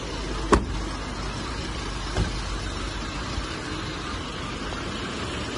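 Low, steady rumble of a car rolling slowly over a brick-paved lane, heard from its open window. A sharp knock comes about half a second in and a softer one about two seconds in.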